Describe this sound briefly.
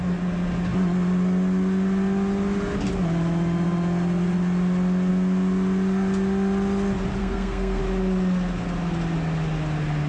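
A MINI race car's engine heard onboard at racing speed. It climbs in pitch under acceleration.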